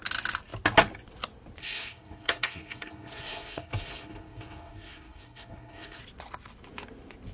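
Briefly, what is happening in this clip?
Cardstock and patterned paper being handled on a craft desk: scattered rustles, rubs and light taps as a paper strip is positioned and pressed onto a card front.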